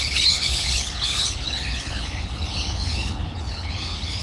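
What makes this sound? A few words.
birds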